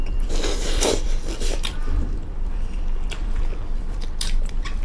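Close-miked eating sounds: people biting into and chewing steamed chicken momos, with a rustle about a second in and scattered soft clicks and smacks.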